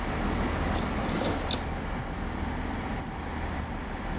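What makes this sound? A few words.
diesel train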